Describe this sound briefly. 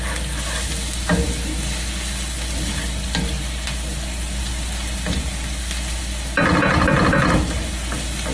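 Onions, garlic, ginger and mushrooms frying in a pan for a stir fry, being stirred: a utensil scraping and clicking against the pan over the sizzle.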